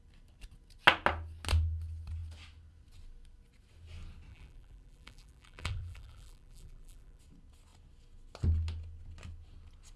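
Trading cards handled by hand, a stack being flicked and shuffled through, with a few sharp taps and knocks. The loudest comes about a second in.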